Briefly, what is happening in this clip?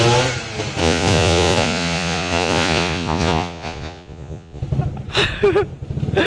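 Loud shouting voices over a running motorcycle engine around a motorbike crash.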